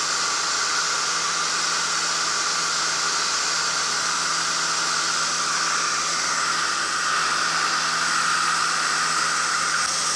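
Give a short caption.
Marquart MA-5 Charger biplane in cruise flight, heard from the open cockpit: a steady engine and propeller drone under loud wind rushing past.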